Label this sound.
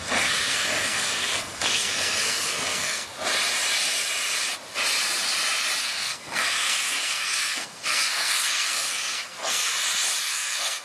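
steam locomotive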